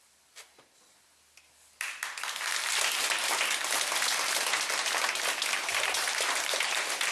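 Audience applauding: dense clapping that starts suddenly about one and a half seconds in after a quiet start, then holds steady.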